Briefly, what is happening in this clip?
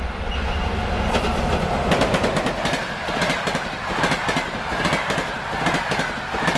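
An EP1M electric locomotive hauling a passenger train passes at speed.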